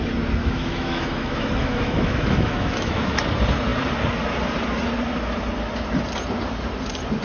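A semi-trailer livestock truck drives past close by, its diesel engine running with a steady low drone and rumble. A few sharp clicks come near the end.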